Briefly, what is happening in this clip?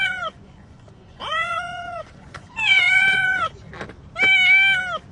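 A cat meowing over and over.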